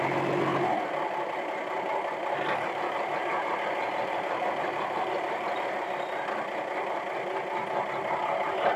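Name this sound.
forklift engine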